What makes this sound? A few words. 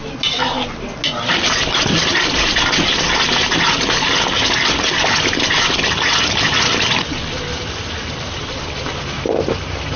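frying food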